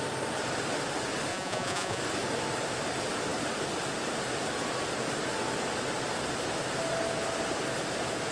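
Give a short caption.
Heavy rain pouring down steadily, mixed with the low rumble of a CC201 diesel-electric locomotive and its passenger coaches rolling slowly through a station on wet track. Short faint squealing tones come and go.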